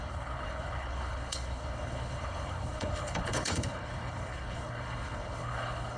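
Eating sounds: a few sharp clicks and smacks, bunched between about one and three and a half seconds in, the last the loudest. A steady low hum runs underneath.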